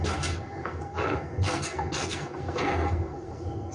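Kitchen knife chopping peeled fresh ginger on a wooden cutting board: a run of irregular short knife strokes against the wood, with a sharper stroke near the end.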